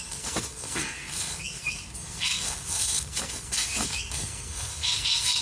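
Clicks, knocks and fabric rustling as the polyester seat of a lightweight aluminium-framed camp chair is worked onto the frame's pole ends, with a sharp click about half a second in. Small birds chirp in the background.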